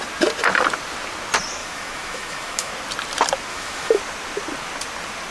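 Irregular light knocks and clicks of hand work, the loudest cluster about half a second in and another near the end.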